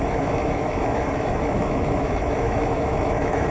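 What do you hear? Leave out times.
Steady wind rush and tyre rumble from a BMX bike rolling along a paved street, picked up by a handlebar-mounted camera.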